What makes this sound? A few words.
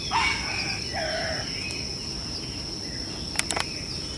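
junglefowl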